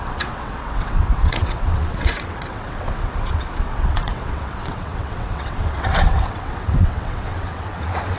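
Scattered light clicks and clatter as a bow and wooden arrows are picked up and handled, over a steady low rumble.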